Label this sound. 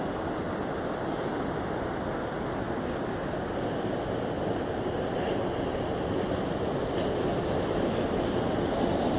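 ocean surf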